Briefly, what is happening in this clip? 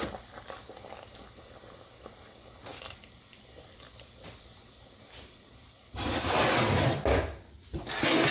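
A pot of spaghetti at a rolling boil, with a utensil stirring and now and then clicking against the pot.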